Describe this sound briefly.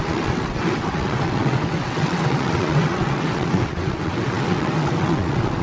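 Ocean surf washing onto the beach in a steady rush, with wind blowing across the microphone.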